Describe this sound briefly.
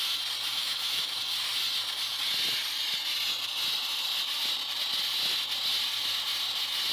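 Wet abrasive blasting nozzle spraying a pressurised water-and-sand mix, at about 90 psi, against a steel car body panel to strip paint and rust: a steady, loud hiss.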